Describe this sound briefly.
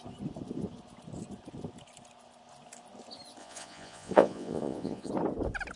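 Metal camping cookware being handled and assembled: pot, frying pan, lid and wire pot stand clinking and knocking against each other.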